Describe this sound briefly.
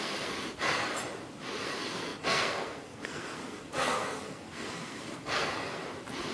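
A person breathing hard and fast after running.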